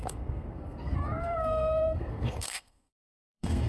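Two quick clicks, then a single meow-like call that rises and then holds steady for about a second. A sharp click follows, and the sound drops to silence for most of a second before steady background noise returns.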